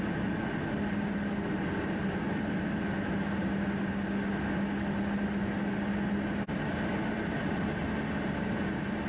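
Steady in-car road and engine noise of a car cruising on a highway, with a constant low hum. It cuts out for an instant about two-thirds of the way through.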